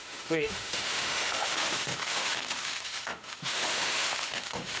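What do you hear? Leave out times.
Clear plastic air-cushion packing pillows being squeezed and wrung hard in the hands: continuous loud crinkling of the plastic.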